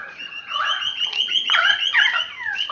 Soundscapes > Nature
Heavily processed recording of birdsong, primarily Currawongs, during mating season (Southern Hemisphere late August) on a warm and sunny day.